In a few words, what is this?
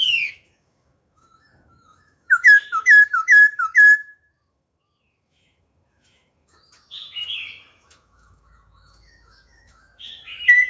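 laughingthrush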